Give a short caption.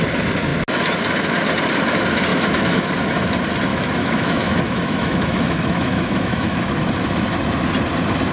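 Kubota DC105X rice combine harvester working in the crop: its diesel engine and threshing machinery run with a steady, heavy drone while the header cuts rice.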